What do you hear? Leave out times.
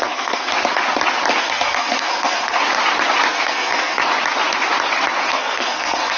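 Audience applause.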